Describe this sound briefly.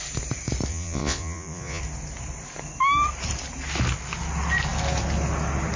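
Kittens playing in grass and weeds.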